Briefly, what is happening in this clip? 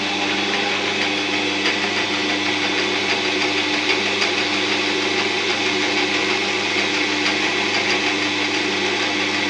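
1945 Hercus 9-inch model C lathe running steadily in back gear, its headstock and chuck driven by belt from the electric motor: a steady hum with the fast, even whirr of the back gears meshing on top.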